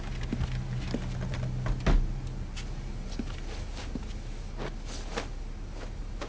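Scattered soft clicks, roughly one every half to three-quarters of a second with a louder one about two seconds in, over a low steady hum.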